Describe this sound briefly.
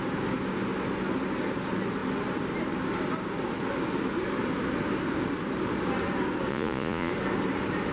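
New York City subway train standing at the platform with its doors open: a steady, loud drone from the car's equipment with a constant low hum.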